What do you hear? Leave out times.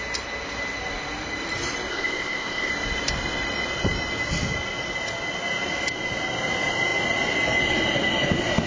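Bombardier Talent electric multiple unit pulling into the platform: a high, steady squeal sits over its running noise, which grows louder as the train draws level, with a few sharp clicks along the way.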